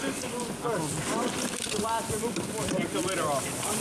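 Indistinct men's voices calling out and talking, too faint or muffled to make out, over a steady outdoor hiss, with a few short clicks or rustles.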